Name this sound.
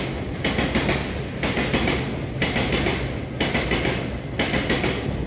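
freight train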